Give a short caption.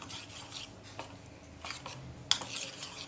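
Metal spoon stirring thick gram-flour batter with chopped vegetables in a steel pan, clinking and scraping against the pan's side and bottom a dozen or so times.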